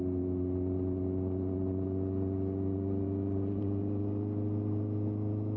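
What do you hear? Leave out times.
2015 Kawasaki Z800's inline-four engine running steadily under way, its note shifting in pitch a few times.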